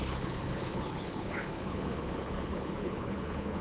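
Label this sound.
background noise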